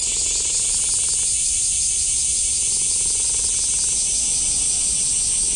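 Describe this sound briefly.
Cicadas singing in chorus.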